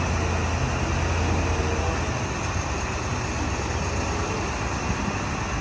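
Heavy mobile crane truck's diesel engine running steadily, with a low drone that fades about two seconds in.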